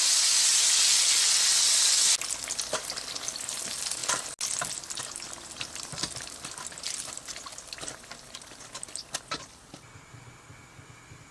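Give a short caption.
Battered eggplant slices deep-frying in a wok of hot oil: a loud, steady sizzling hiss full of crackles.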